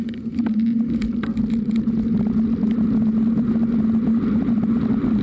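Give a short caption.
Riding noise of a Giant Roam 2 hybrid bicycle picked up through the camera mount.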